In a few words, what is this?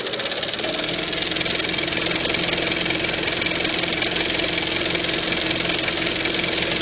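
motorcycle engine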